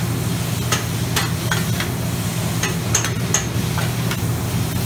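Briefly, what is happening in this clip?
Food sizzling on a steel flat-top griddle while two metal spatulas scrape and clack against it in irregular strokes, stir-frying it. A steady low hum runs underneath.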